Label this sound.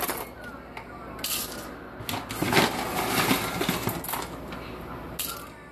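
coffee beans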